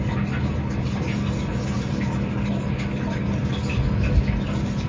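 A steady low hum with faint small ticks and rustles over it.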